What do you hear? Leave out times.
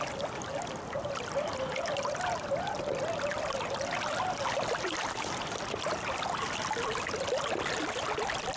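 Steady rush and trickle of river water.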